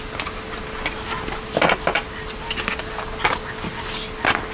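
Tarot cards being shuffled and handled by hand: scattered soft clicks and taps of card on card, with a few sharper snaps about two seconds in.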